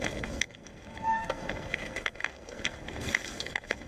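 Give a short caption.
Mountain bike riding fast down a dirt and gravel trail: tyres crunching over the surface and the bike rattling and clicking over the bumps, with low rumbles that swell and fade.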